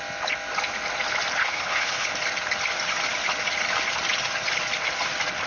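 Pressure washer running with a steady whine while a Kranzle mud sucker sludge pump, driven by the washer's jet, pushes a gush of water out of a wide hose to splash and spatter on the ground. The crackling rush of the water comes up strongly about half a second in and keeps going.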